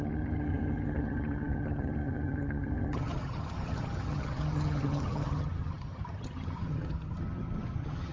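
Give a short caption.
Honda four-stroke outboard motor driving a small boat.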